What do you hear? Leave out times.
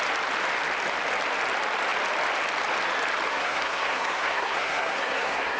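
Theatre audience applauding steadily after a joke's punchline.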